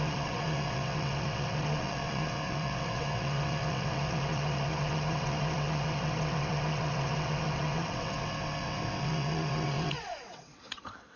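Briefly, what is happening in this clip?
Small milling machine's spindle running steadily with a low hum while a centre drill spot-drills the boss of a small casting.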